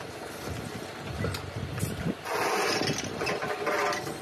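Foundry yard din: a steady low mechanical rumble, with one loud burst of noise lasting about half a second roughly two and a half seconds in.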